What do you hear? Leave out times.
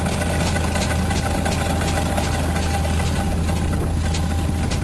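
Heavy engine of a ploughing rig running steadily, a low hum with an even, rapid beat.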